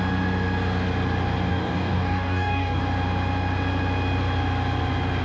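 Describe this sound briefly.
Diesel tractor engine running steadily at one constant speed, a low, even drone with a faint steady whine above it.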